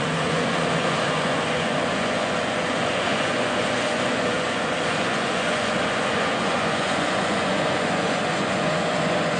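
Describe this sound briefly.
Engines running steadily: a continuous loud mechanical hum with a few held whining tones above it.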